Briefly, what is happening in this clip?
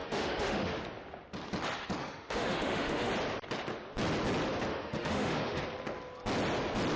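Loud, continuous barrage of fireworks explosions, the bangs following so closely that they run together.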